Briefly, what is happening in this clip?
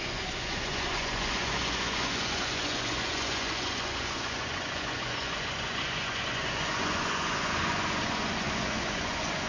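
Heavy diesel lorries running and passing, a steady din of engine and road noise with no break.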